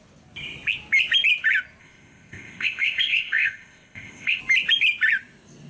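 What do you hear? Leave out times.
Red-whiskered bulbul singing.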